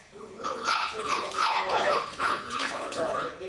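Small dogs yipping and barking as they play, a quick run of short calls.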